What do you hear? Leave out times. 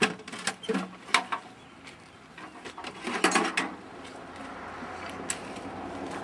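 Metal tools and an air hose clanking and rattling inside a metal toolbox as they are rummaged through and pulled out, in a run of irregular knocks and clinks.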